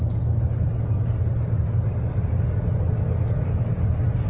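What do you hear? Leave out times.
Night-time outdoor ambience.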